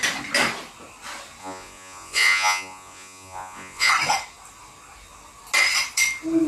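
A spoon clinking against a small glass and dishes while cake layers are moistened: about five separate short clinks, a second or two apart.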